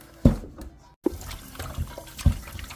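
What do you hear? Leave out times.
Tap water running into a stainless steel colander of raw chicken wings as hands rub and turn the pieces, with frequent knocks and splashes.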